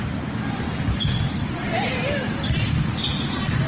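Volleyballs being played in a gym: several separate sharp thuds about a second apart as balls are struck and hit the court floor.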